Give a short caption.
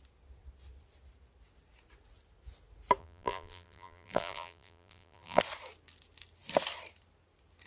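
Chef's knife slicing through a seared steak on a wooden cutting board.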